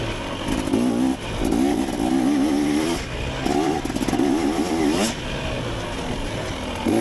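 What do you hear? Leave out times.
KTM 250 dirt bike engine revving up and falling back again and again.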